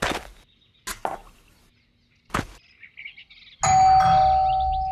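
A few footsteps, then about four seconds in a doorbell sounds once: a single ding that rings on and slowly fades. Birds chirp faintly in the background.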